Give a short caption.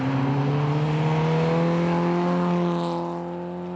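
Rally car engines on a gravel stage. A Renault Clio rally car's engine note dips briefly.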